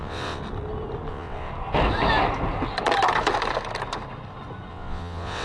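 A sudden loud impact about two seconds in, then a second later a rapid cluster of sharp cracks and clattering, as in a car collision, over a steady low hum from the car.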